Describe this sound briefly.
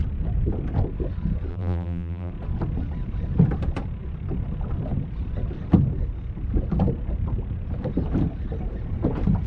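Small waves lapping and slapping against the hull of a small fiberglass skiff drifting on choppy water, over a steady low rumble, with scattered knocks and a few sharper slaps.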